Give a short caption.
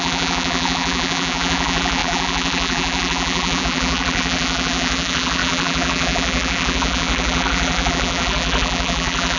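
Engine-driven band sawmill running steadily and ripping lengthwise through a wangkal log: a dense saw hiss over the rapid, even throb of the engine.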